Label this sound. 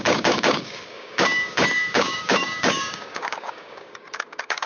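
rifle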